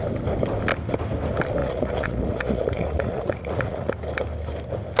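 Running footsteps on a forest path of dirt and dry leaves, an irregular run of thuds and crunches with gear rattling along with them.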